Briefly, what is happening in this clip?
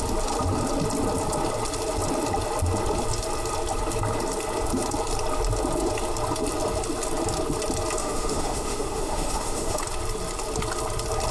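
Underwater sound: a steady rushing of water with a constant mechanical drone of several held tones underneath.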